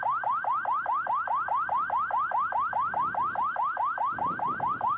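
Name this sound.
siren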